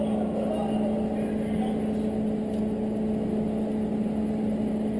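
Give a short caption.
Steady machine hum with a constant low drone and a fainter tone above it, unchanging throughout.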